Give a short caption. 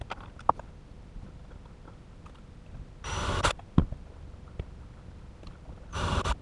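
Ryobi cordless drill running in four short bursts, driving small screws into the wooden door frame to fix a deadbolt strike plate, with light clicks and knocks of handling between the bursts.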